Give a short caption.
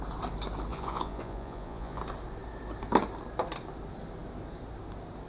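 Handling noise.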